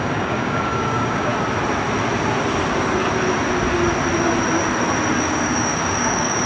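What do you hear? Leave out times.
Rubber-tyred Montreal Metro train pulling into the station: a steady rumble with a whine that falls in pitch as it slows.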